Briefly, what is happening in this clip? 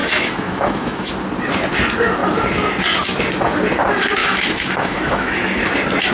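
Handfuls of crunchy baked granola (oats, nuts and dried fruit) dropped into a glass jar: scattered light clicks and rustles of the clusters hitting the glass and each other, with fingers gathering pieces off the baking tray.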